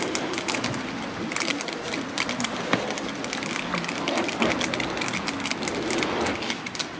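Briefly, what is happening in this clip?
Handheld sprayer hissing as it mists pet enzyme stain treatment onto carpet, with small crackling clicks throughout.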